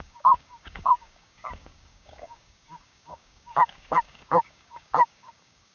Mating season in this pond full of frogs. Hydrophones were about 30cm deep into the water, near the shore. In the last two minutes you can notice birds in the background. Croaking and squeaking. Some gain and cleanup was made in iZotope RX.
Stereo recording made with JrF d-series hydrophones into a Tascam DR-100mkiii thru Hosa MIT-129 Hi-Z adapters.